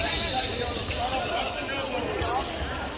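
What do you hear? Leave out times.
Basketballs bouncing on a hardwood court, a run of sharp irregular thuds in a large reverberant arena, over indistinct chatter of players' voices.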